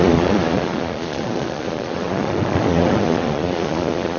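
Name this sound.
wind noise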